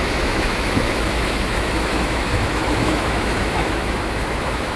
On the banks of the port, sound of the waves
Zoom H4n+Rode NT4(soundmap 20120711-25 )